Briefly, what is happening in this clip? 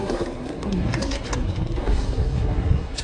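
Mountain bike descending an off-road track: tyres rumbling over the ground and the bike rattling, with scattered sharp clicks and knocks.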